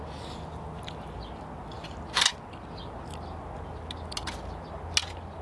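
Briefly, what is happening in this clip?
Close-up eating sounds: a person chewing food with small mouth clicks.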